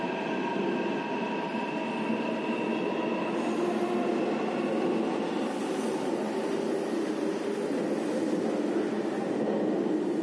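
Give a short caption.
Delhi Metro train whining and squealing, several high tones held over a steady hiss of station noise.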